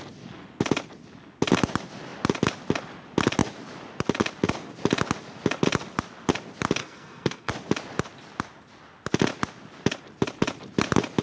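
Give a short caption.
Kronos 75-shot consumer firework battery (25 mm, category F2) firing in quick succession: a rapid string of shots and bursts.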